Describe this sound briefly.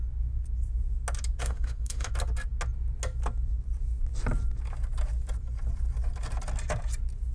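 Irregular small clicks, rattles and scrapes of hands working cables, connectors and parts on the metal chassis of a disassembled all-in-one computer, over a steady low hum.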